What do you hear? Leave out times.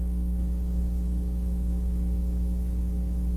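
Steady low electrical mains hum with a few fainter higher hum tones above it and faint hiss; nothing else is heard.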